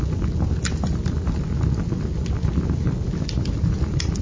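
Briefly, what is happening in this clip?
Crackling fire ambience: a steady low rumble with scattered sharp crackles and pops.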